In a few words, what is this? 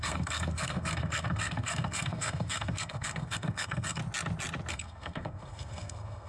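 mechanical clicking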